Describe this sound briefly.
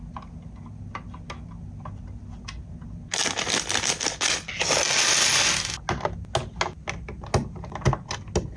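Toy packaging being handled and opened: rustling and tearing in two loud spells, with scattered light clicks and taps of plastic pieces between them.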